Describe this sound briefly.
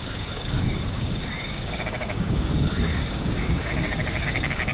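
Steady rain falling, with frogs calling: short repeated calls in clusters and a pulsing high note running on and off.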